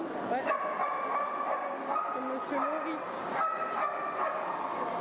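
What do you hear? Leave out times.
Dogs barking, yipping and whining over the steady chatter of a crowd.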